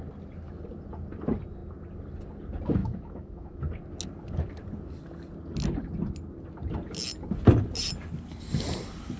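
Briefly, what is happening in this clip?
Small aluminium-railed fishing boat on the water: irregular knocks, clicks and slaps, from the hull, the fittings and a spinning rod and reel being handled, over a faint steady hum.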